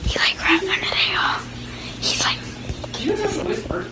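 A boy whispering in short breathy bursts, with a brief murmur in a low voice near the end.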